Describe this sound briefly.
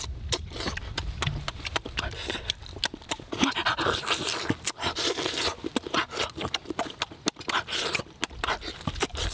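Close-up eating sounds: wet chewing, sucking and lip-smacking as roasted turtle meat and fresh chilies are eaten, a fast run of smacking clicks.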